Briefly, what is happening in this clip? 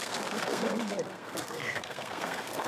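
Soldiers crawling under barbed wire over stony ground: continuous scraping and scuffing of gravel and uniform fabric, with men's voices calling out now and then.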